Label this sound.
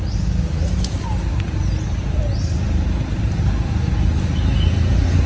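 vehicle engine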